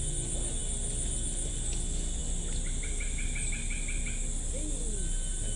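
Forest insects droning steadily at a high pitch. About halfway through, a rapid run of chirps rises over them, about five a second for a second or two.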